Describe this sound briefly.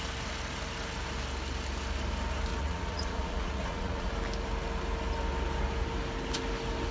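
2011 Jeep Wrangler's 3.8-litre V6 idling steadily.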